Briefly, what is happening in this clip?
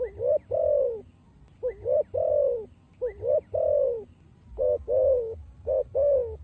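Spotted dove (cu gáy) with a deep 'giọng thổ' voice cooing.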